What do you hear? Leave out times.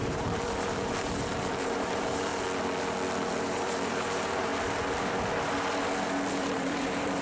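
Helicopter hovering overhead during a longline lift: a loud, steady rotor and turbine sound with a constant hum.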